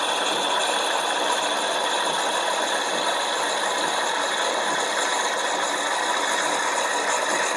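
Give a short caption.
Oster Prima Latte II espresso machine's automatic milk frother running at its maximum foam setting, steaming and frothing milk into a glass.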